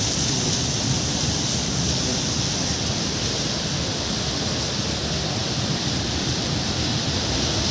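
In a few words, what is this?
rain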